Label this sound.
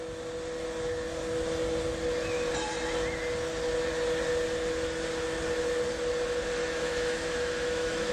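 electric locomotive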